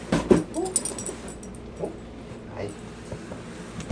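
A dog gives a few short whimpers and yips, the loudest cluster about half a second in, with fainter ones later. Light knocks come from cardboard boxes being moved on the floor.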